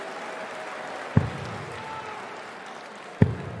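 Two darts striking a Winmau bristle dartboard about two seconds apart, each a short sharp thud, over the steady murmur of a large arena crowd.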